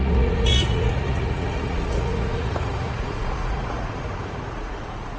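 City street traffic noise: a steady low rumble of cars that slowly fades, with a short high-pitched tone about half a second in.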